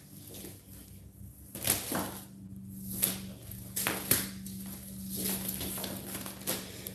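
Scattered light knocks, clatters and rustles of tools and cords being handled and set up, over a faint steady low hum.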